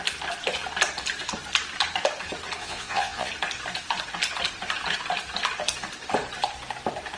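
Raw eggs being beaten by hand with a silicone-coated wire whisk in a metal mixing bowl: rapid, irregular sloshing of the liquid egg and quick taps of the whisk against the bowl.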